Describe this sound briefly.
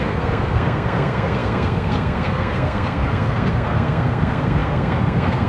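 Wagons of a broad-gauge container freight train rolling past across a bridge.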